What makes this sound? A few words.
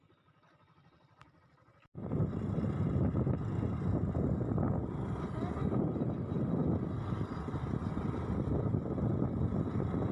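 vehicle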